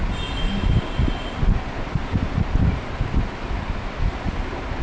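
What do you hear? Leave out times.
Wind buffeting the microphone: an irregular low rumble that rises and falls.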